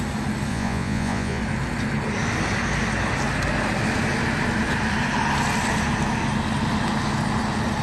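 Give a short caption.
Steady hiss of a garden sprinkler spraying water, over a steady low hum.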